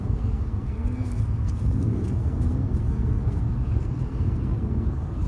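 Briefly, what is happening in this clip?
A dove cooing in the background, several short low calls that rise and fall, over a steady low rumble. There are a few faint soft ticks from soil being pressed by hand.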